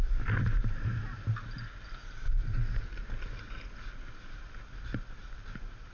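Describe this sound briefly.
Skis scraping and sliding on packed snow.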